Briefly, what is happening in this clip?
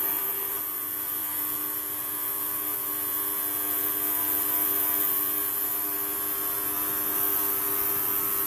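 Benchtop ultrasonic cleaner running with water in its tank: a steady buzzing hum over a high hiss.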